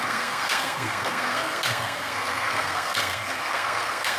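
Carrera slot car running laps on its plastic track: a steady whirring hiss from the car, with a sharp click about once a second, four in all.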